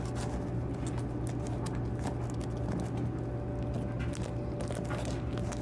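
Bagged and boarded comic books being flicked through by hand in a cardboard comic box: soft plastic rustling with a few scattered light ticks, over a steady low hum.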